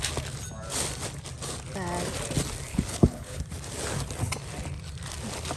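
Tissue paper and plastic wrapping rustling and crinkling as they are handled and pulled off a canvas tote bag, with scattered light knocks and a short bit of voice about two seconds in.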